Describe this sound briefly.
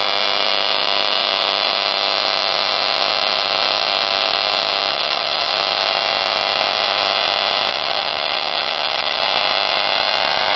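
Homemade Tesla coil running, a loud, steady electrical buzz with hiss as sparks stream from the tips of a wire stick figure mounted on its foil-covered top load.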